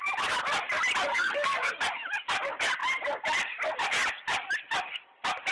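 Hog dogs barking rapidly and almost without a break as they bay a boar, several loud barks a second.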